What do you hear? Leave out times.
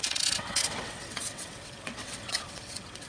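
Small brass rivets clinking.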